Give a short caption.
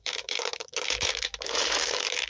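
Jumbo cherry gumballs being stirred and handled on a plastic mesh tray.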